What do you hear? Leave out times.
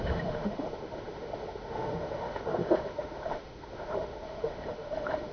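Muffled water noise picked up by an underwater camera.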